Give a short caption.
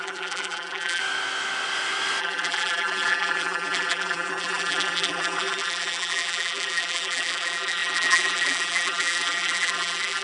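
Orenda OTF-3 industrial gas turbine, an aeroderivative of the Orenda Type 14 turbojet, spooling up on its test stand.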